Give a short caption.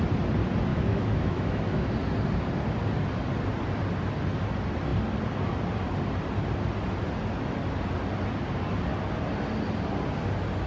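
Storm wind on the camera microphone: a steady low rumble with a hiss above it, easing slightly as it goes, with no thunder claps.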